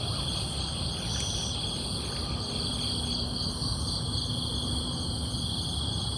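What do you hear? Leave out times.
Chorus of insects in the forest, a steady high-pitched trilling in several overlapping pitches.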